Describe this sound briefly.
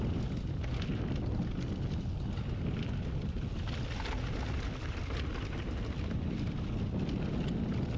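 Wind buffeting the microphone over the rumble of mountain-bike tyres rolling on a packed dirt trail. Frequent short clatters come from the bike rattling over bumps.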